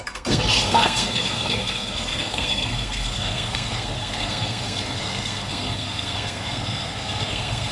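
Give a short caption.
Miele W Classic front-loading washing machine starting its cycle: a few clicks as it is started.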